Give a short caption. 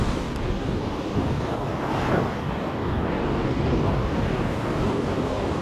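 Ocean surf surging and washing against a rock ledge.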